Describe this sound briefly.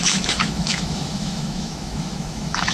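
Hooked tench splashing and thrashing at the surface close to the bank while it is played, in three short bursts of crackling splashes.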